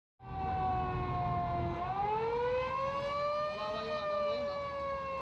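Fire truck siren wailing slowly, starting about half a second in: the pitch dips a little, rises for about two seconds, then slowly falls, over a low engine rumble.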